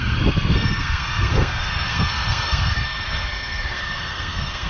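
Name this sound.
cooling fan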